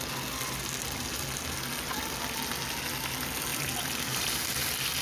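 Watery tomato-and-potato gravy sizzling in a frying pan, a steady hiss with faint crackles that cuts off suddenly near the end.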